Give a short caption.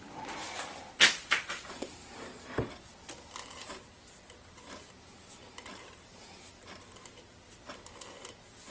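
A threading die cuts threads on a small stainless steel bolt while the lathe chuck is turned by hand.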